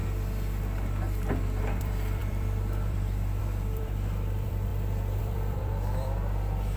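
Hydraulic excavator's diesel engine running steadily, heard from the operator's cab, with a few short knocks from the bucket and boom as it works soil while cleaning out a ditch.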